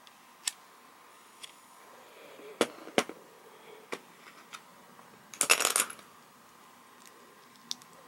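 Plastic LEGO pieces clicking as they are handled and pressed together: single sharp clicks, the loudest two close together about two and a half seconds in, and a brief rattle of loose pieces clattering about five and a half seconds in.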